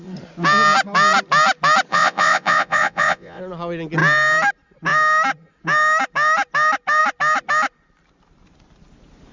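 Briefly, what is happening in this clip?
Goose call blown close by, imitating Canada geese: a few long honks.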